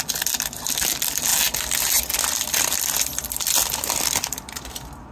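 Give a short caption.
Foil wrapper of an Upper Deck hockey card pack crinkling as it is torn open and handled.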